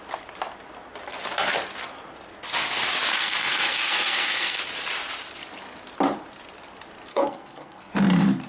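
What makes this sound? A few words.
plastic wrapping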